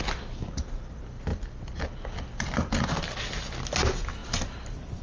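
Knife slitting packing tape on a cardboard shipping box, with scattered scrapes and rustles of tape and cardboard. A little after three and a half seconds in there is a single sharp click as the folding knife is closed.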